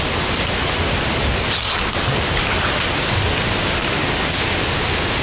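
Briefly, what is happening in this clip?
Steady outdoor hiss with a few brief crackly rustles of dry leaf litter.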